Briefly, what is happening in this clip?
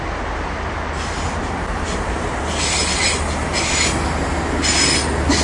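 A V 100 (class 203) diesel locomotive moving away, its engine sound fading steadily.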